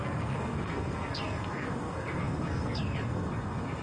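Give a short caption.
Bearded tits calling in a reedbed.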